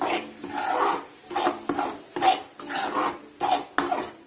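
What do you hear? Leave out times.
Water sizzling as it meets the hot ghee-roasted wheat flour and sugar in a kadhai.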